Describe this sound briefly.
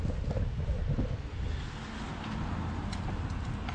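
Steady low road rumble heard from a moving bicycle, with a few light clicks and rattles.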